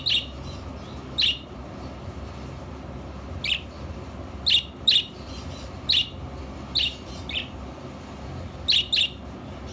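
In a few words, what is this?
budgerigar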